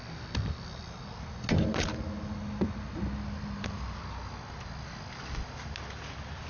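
Insects chirring steadily at a high pitch, broken by a few sharp knocks and clicks; the two loudest come close together just over a second in.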